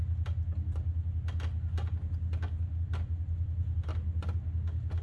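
Scattered, irregular sharp clicks and snaps from a person shifting about on a tree limb, over a steady low rumble.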